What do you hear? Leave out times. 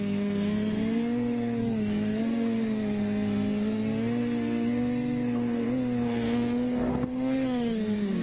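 Quadcopter's electric motors and propellers buzzing loudly, heard from a camera on the craft itself. The pitch wavers up and down as the throttle changes.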